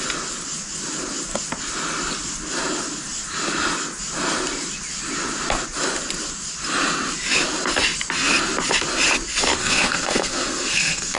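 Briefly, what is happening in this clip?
Bow drill in use.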